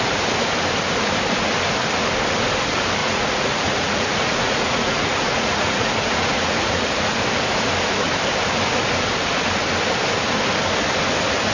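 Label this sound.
waterfall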